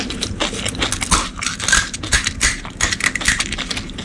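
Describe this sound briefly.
Close-miked chewing of pani puri.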